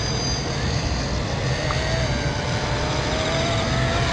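Electric radio-controlled model aircraft motor and rotor whine: a steady thin tone that drifts slowly upward in pitch, over a low noisy rumble.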